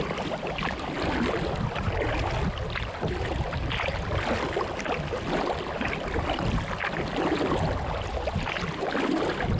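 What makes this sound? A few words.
kayak paddle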